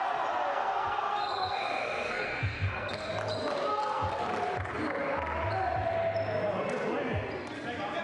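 Live sound of an indoor basketball game: several players' voices calling and shouting across the gym, with a basketball bouncing on the hardwood court.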